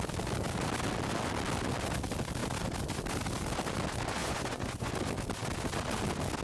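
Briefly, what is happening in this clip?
Loud wind rush on a helmet-mounted microphone while riding a motorcycle at road speed.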